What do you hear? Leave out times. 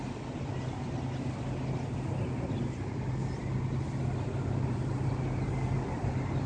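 A steady low mechanical hum over an even rushing background noise, unchanging throughout.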